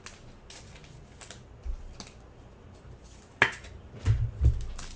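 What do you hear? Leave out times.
Trading cards and card packs being handled on a table: scattered clicks and soft knocks.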